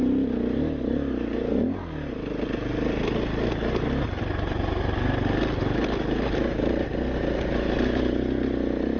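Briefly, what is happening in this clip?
KTM 350 XCF-W dirt bike's single-cylinder four-stroke engine, breathing through a full Akrapovic exhaust, running under load on a hill climb.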